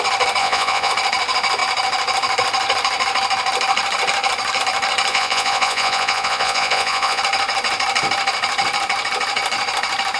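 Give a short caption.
Märklin 16051 twin-cylinder stationary steam engine running steadily on live steam, driving a belt-driven model water pump: a fast, even mechanical clatter with a steady high whine.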